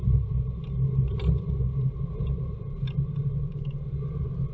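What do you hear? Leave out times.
Blue tit moving about inside a wooden nest box: a low rumble of its body and feet against the wood, with scattered light clicks of claws and beak on the boards, picked up close by the box's microphone.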